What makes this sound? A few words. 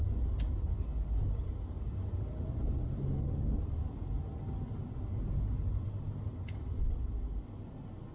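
car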